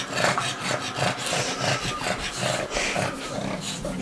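English bulldog tugging at a sock on a person's foot with its teeth, growling and breathing noisily in quick, irregular pulses.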